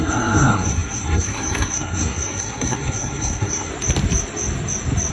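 An insect chirping steadily, a high pulsing trill at about four pulses a second, with a child's short voiced sound near the start.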